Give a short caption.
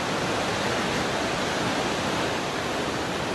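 Loud, steady rush of fast-flowing white water, an even unbroken noise.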